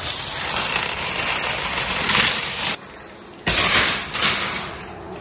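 Steel wire shopping cart rolling over pavement, its wheels and basket rattling, then a sharp metal clatter near the middle as it is rammed into a row of nested carts.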